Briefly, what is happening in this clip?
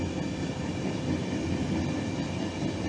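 A train running along the track, heard from inside.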